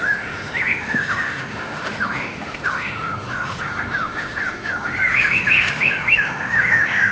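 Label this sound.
birds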